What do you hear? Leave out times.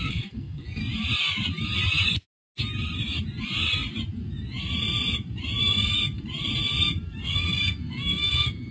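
Young peregrine falcons begging while being fed by their mother.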